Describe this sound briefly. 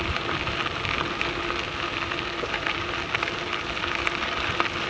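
Bicycle tyres rolling over a crushed-limestone trail: a steady gritty crackle with some steady hum beneath.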